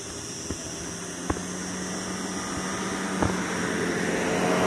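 A steady engine hum with a low tone, growing gradually louder as it approaches, with a few faint clicks.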